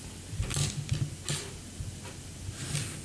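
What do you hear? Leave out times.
A few short, faint rustles and taps close to the microphone, four in all, over a faint steady hum.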